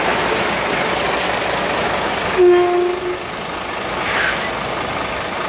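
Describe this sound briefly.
A heavy truck running steadily.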